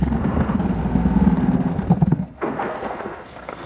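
African elephant giving a loud, low, rough rumbling call that breaks off about two and a half seconds in, followed by a shorter second call.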